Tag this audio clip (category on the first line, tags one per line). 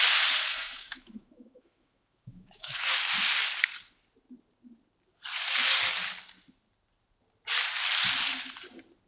Sound effects > Human sounds and actions
brushing
forest
leaves
rustle